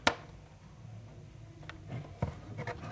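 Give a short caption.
Close handling noise of a wired earphone cable and smartphone being handled: irregular light clicks, knocks and rustles, with a low steady hum under them.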